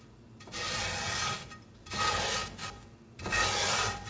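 Coarse salt being scrubbed around the inside of a cast iron skillet with a scouring sponge: a gritty rasping rub in three passes with short pauses between.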